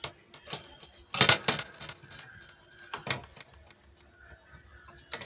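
A few sharp clicks and taps of hand tools on a circuit board while resistors are being desoldered, the loudest a quick cluster about a second in. A faint, thin high whine runs steadily underneath.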